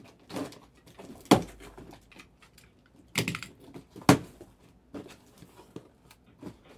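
Handling noises: a series of separate knocks and clicks, the sharpest about one, three and four seconds in, with faint rustling between them.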